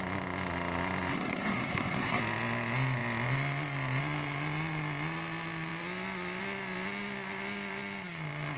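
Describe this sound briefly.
Nitro RC monster truck's small glow engine running on a stand, its speed rising and falling over and over, with two deeper drops in revs along the way.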